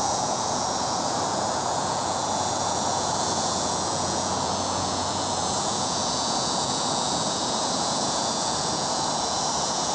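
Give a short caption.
Steady, high-pitched outdoor insect chorus droning without a break.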